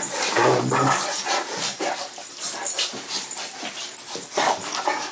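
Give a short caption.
Anatolian Shepherd's deep, bear-like play growls as he roughhouses gently with a small dog.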